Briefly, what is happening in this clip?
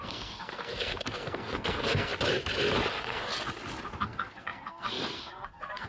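Hens clucking, among scattered knocks and rustling.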